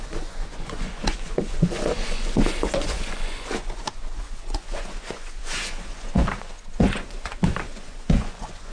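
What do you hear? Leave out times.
Leather dress shoes being put on and set down, with irregular knocks and scuffs of soles and heels on a wooden parquet floor.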